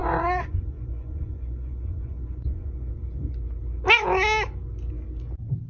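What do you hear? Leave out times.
A cat meowing.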